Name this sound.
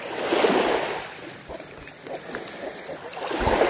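waves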